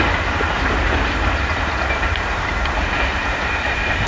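Passenger train receding down the line, its coaches' wheels running on the rails with a steady low rumble and a few sharp clicks, slowly growing fainter.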